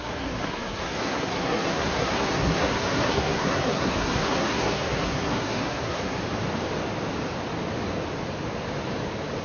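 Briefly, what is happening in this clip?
Atlantic Ocean surf: waves breaking and washing ashore in a continuous rushing hiss that swells and ebbs.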